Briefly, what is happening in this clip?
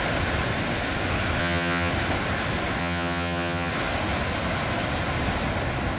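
Ocean surf breaking and washing in, a steady rush that swells a few times as waves break, with wind rumbling on the microphone.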